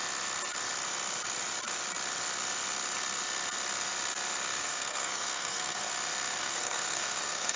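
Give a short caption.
Small model horizontal mill steam engines running on live steam.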